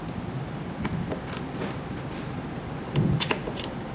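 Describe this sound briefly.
Scattered light metallic clicks and ticks of a hand tool working the screws around a motorcycle's fuel filler cap.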